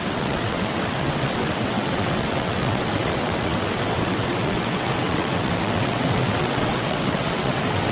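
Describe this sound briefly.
Steady rushing of a fast mountain river pouring over rocky rapids, the water high and muddy after a night of heavy rain.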